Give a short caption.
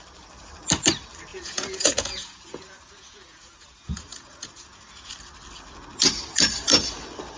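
Light clicks and knocks of handling.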